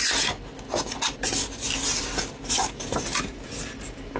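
Pages of a hardcover-bound comic volume being turned by hand: a series of short, quiet paper rustles and flicks.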